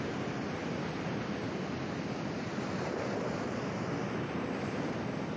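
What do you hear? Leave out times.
Pacific Ocean surf breaking and washing over a pebble beach: a steady, continuous rush of water.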